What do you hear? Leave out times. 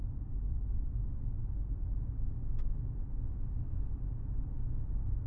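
Steady low rumble of a van driving along a road, its engine and road noise heard from inside.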